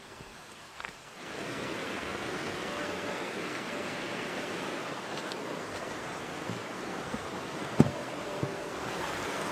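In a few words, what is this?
stream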